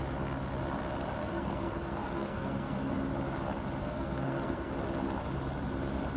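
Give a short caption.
Helicopter running close by, its rotor and turbine making a steady, pulsing drone.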